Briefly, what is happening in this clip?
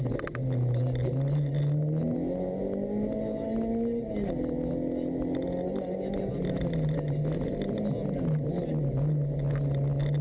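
Honda Civic rally car's B16B 1.6-litre VTEC four-cylinder engine driven hard, heard from inside the cabin.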